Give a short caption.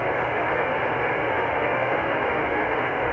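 Icom IC-R30 receiver in lower-sideband mode on the 27 MHz CB band giving out steady static hiss, with a low hum under it. This is band noise between transmissions: no station is on the channel.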